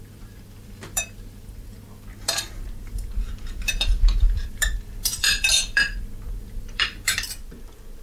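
Knives and forks clinking and scraping on dinner plates as two people eat, in short, irregular clinks that come thickest about halfway through, over a faint low hum.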